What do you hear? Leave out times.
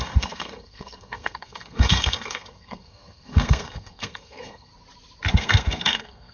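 Small motorbike loaded with banana bunches.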